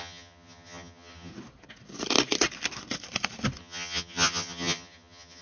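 Plastic courier wrap and its sticky tape crinkling and tearing as hands pull the package open, in scratchy bursts that are busiest from about two to five seconds in.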